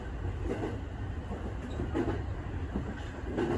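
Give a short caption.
Electric train running along the track, heard from inside the front car.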